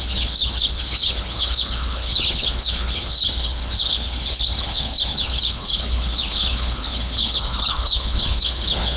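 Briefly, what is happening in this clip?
A continuous chorus of many small birds chirping rapidly and densely, high-pitched and unchanging throughout.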